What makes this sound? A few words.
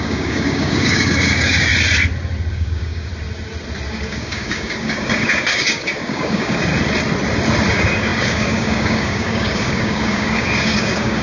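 freight train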